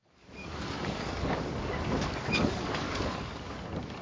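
Steady rushing noise that fades in just under half a second in, with a few faint ticks through it.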